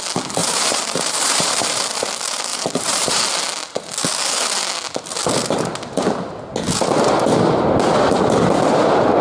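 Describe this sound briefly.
Fireworks.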